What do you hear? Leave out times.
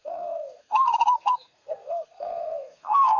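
Zebra doves (perkutut) cooing: phrases of short rolling coo notes repeated in quick succession.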